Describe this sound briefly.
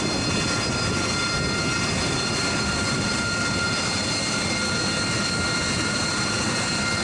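AV-8B Harrier II's Rolls-Royce Pegasus turbofan running on the ground: a steady high whine made of several tones.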